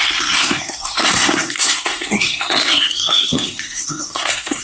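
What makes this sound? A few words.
footsteps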